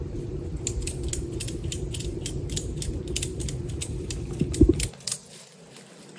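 Metal buckle of a hammock's tension strap clicking as it is worked tight around a tree trunk: a run of sharp, irregular clicks, three or four a second, that stops about four and a half seconds in.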